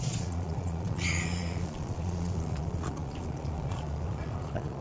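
Sipping and swallowing homemade root beer from plastic cups: two short breathy slurps in the first two seconds, then a few faint mouth clicks over a steady low hum.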